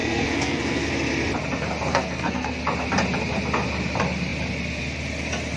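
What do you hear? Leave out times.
Diesel engines of hydraulic excavators running steadily under load while they push and lift an overturned dump truck.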